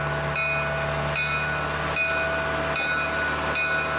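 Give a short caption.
A Trackmobile railcar mover's engine running as it hauls covered hopper cars past, with the cars' wheels rolling on the rails.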